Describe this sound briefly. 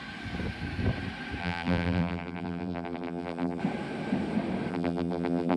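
Fukuoka City Subway Nanakuma Line linear-motor metro train pulling out of the station. A few heavy clunks come as it starts to roll.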